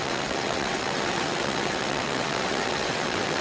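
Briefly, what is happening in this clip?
Kern Micro CNC machining centre running with a steady rushing noise and a low hum underneath while its touch probe is calibrated in a ring gauge.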